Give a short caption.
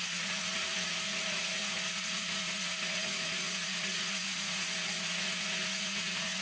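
Electric angle grinder running at a steady speed while a small piece of wood is held against its spinning disc and ground to shape: a constant motor hum and whine under a steady grinding hiss.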